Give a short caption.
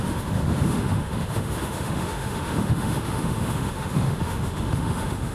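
Road traffic heard from a moving bicycle: a steady rumble of cars going by.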